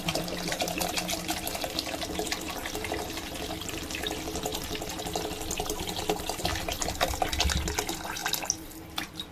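Water poured in a steady stream from a plastic jug into an aluminium pressure cooker, splashing into the vegetable masala as the water is added for the biryani. The pour stops a little before the end, followed by a couple of light knocks.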